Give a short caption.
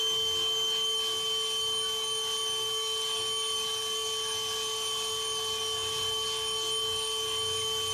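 Wet/dry shop vacuum switched on.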